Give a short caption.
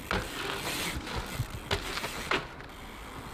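Dirt jump bike being ridden on asphalt: steady rolling noise with three sharp knocks from the bike.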